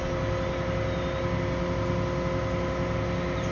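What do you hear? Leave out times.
Crane engine and hydraulics running steadily under load, with a constant high whine, while the boom works a grapple saw holding a cut limb.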